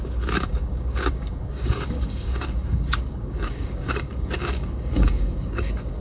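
A person chewing a mouthful of six-layer bean dip, with irregular crisp crunches every half second or so.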